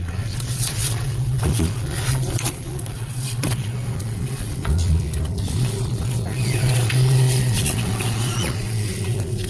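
Small clicks and scrapes of gloved hands and pliers working a fuel-line hose clamp onto a port-injector fuel rail, with one sharper click a little under two and a half seconds in, over a steady low hum.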